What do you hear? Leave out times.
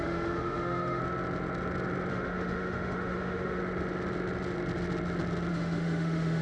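Yamaha XJR's air-cooled inline-four engine running at road speed.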